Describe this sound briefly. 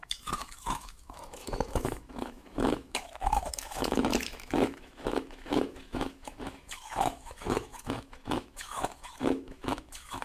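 Close-miked biting and chewing of hard frozen purple ice balls.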